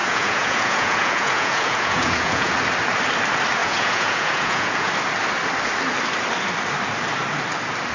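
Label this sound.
applause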